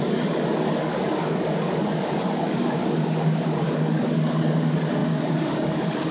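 Flood-restoration drying equipment running: snail-shaped carpet air movers and a dehumidifier blowing steadily, a constant low hum under a broad rush of air, as they dry out the stripped, water-damaged walls.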